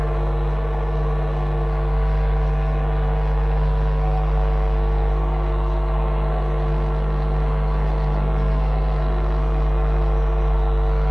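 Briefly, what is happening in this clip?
Steady, faint electrical mains hum with a stack of even overtones, unchanging throughout; no other sound.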